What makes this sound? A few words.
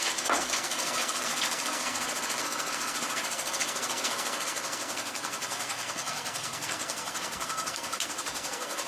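sewing machine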